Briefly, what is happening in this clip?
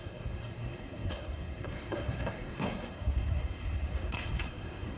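Hard plastic clicks and knocks as the parts and casing of a Sony cassette boombox are handled and fitted during reassembly. There are a few sharp clicks spread through.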